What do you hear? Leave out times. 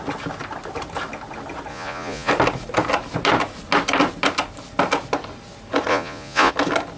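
Light clicks and knocks of hard plastic as the detergent tank holder is handled and fitted onto a Karcher K3 pressure washer's plastic housing.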